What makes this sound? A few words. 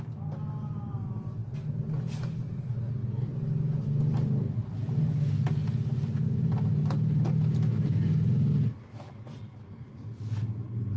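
plastic sheet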